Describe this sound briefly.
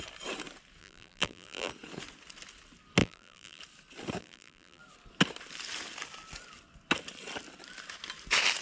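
Short-handled hoe (farua) chopping into dry, stony soil.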